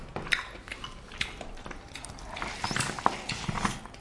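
Eating by hand: scattered soft clicks and smacks of fingers working rice and pork curry on a plate, with chewing and lip smacks.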